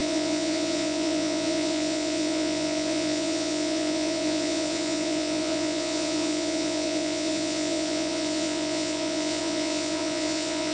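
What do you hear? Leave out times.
CNC milling machine spindle cutting metal with a small coated end mill: a steady whine over a hiss.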